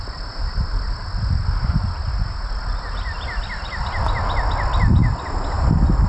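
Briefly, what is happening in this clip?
Rural field ambience: a steady high insect drone, with several bursts of rapid trilling.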